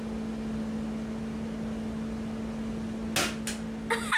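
A Bug-A-Salt spring-powered salt gun fires once about three seconds in, a single sharp snap as it shoots salt into a man's arm. A short, louder vocal reaction follows near the end, over a steady low hum.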